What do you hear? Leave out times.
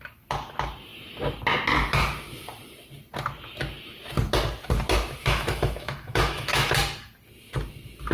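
Plastic shell of a Nerf Rival Roundhouse blaster being handled and pried apart: a run of irregular plastic clicks, clacks and knocks against the table as the rear shell half comes off.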